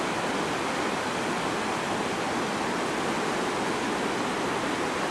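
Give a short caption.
Mountain river rushing over boulders in rapids.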